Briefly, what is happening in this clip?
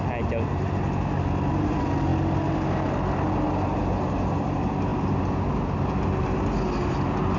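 Hitachi EX15-1 mini excavator's diesel engine running steadily under load, with a hydraulic whine that rises and falls as the boom and bucket dig.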